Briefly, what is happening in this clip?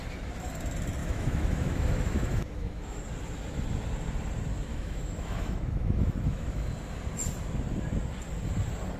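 City bus engines running at a bus station, with the low rumble of traffic.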